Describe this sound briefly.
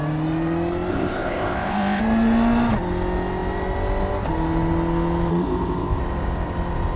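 Suzuki GSR 750's inline-four engine under way, heard from on the bike. The revs climb.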